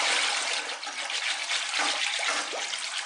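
Wire whisk stirring liquid pottery glaze in a plastic bucket: a steady, continuous swishing and sloshing. The whisk's worn, sharp base has been scraping the bucket bottom and shaving off slivers of plastic that contaminate the glaze.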